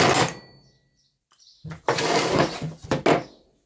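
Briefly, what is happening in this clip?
Rubber mallet whacking a socket bar held on a chainsaw's clutch, trying to shock the tight clutch loose.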